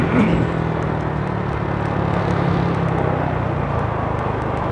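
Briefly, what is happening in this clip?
Motorcycle riding through city traffic: steady engine and road noise with wind rumbling on the microphone.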